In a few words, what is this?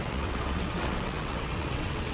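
van engine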